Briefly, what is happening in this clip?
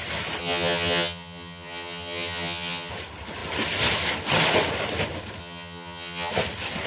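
Sheets of paper being handled and folded.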